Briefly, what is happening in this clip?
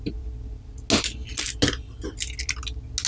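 Small sharp clicks of a smartphone's display flex cable connector being popped off the board with a plastic pry tool.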